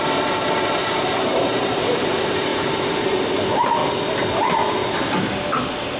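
Twin-disc crankshaft milling machine running, with a steady machine noise and a thin high whine as the toothed cutter discs work the crankshaft. Four short squeaks come in the second half, the loudest about three and a half seconds in.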